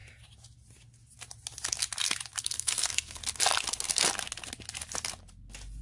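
Foil wrapper of a Yu-Gi-Oh booster pack crinkling and tearing as it is ripped open by hand: a dense crackle from about a second in that stops just before the end.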